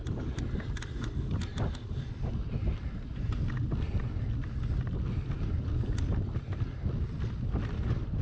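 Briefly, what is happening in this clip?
Wind buffeting a GoPro action camera's microphone on a cyclocross bike being raced over rough ground, with a constant low rumble and frequent knocks and rattles.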